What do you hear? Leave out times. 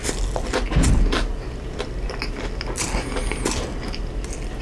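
Close-miked chewing and biting of a soft-bun slider burger and french fries: irregular wet mouth clicks and chewing noises with no speech.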